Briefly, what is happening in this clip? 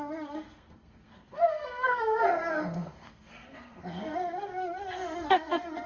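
A dog gives low, rumbling growls in two stretches while its head is rubbed, a contented grumble rather than a threat.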